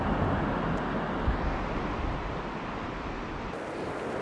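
Surf washing steadily onto the beach, with wind noise on the microphone and a single low thump about one and a half seconds in.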